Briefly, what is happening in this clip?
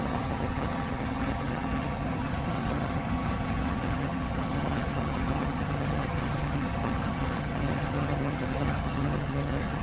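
Rotax 503 two-stroke engine and propeller of a Challenger 2 ultralight running steadily at taxi power.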